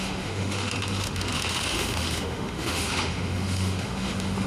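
A large sheet of paper crinkling and rustling as it is folded, louder about one and a half seconds in and again near three seconds, over a steady low hum.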